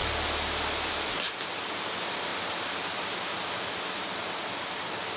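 Steady wind noise on the microphone, with a single sharp crack about one and a half seconds in.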